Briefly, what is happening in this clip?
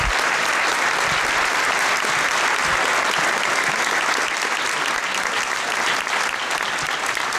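A large theatre audience applauding.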